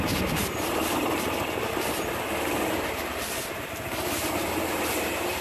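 A golf cart driving along: a steady low running noise with light rattling that slowly grows quieter.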